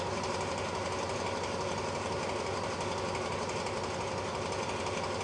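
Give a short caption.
Diesel-electric locomotive 4212 idling at a standstill: a steady, loud, rattling engine note.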